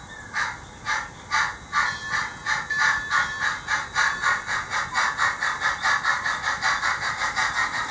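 HO-scale model steam locomotive's sound decoder chuffing as the locomotive pulls away, the exhaust beats starting about two a second and quickening steadily to about four a second.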